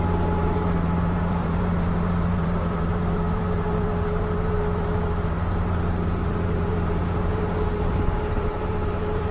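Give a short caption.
Scania 164L 580 truck's V8 engine running on an open-pipe exhaust while cruising on the highway, a steady deep drone over road and tyre noise.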